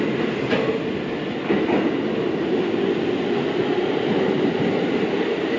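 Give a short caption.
E235 series commuter train departing, its cars rolling past with a steady rumble and the clatter of wheels over rail joints.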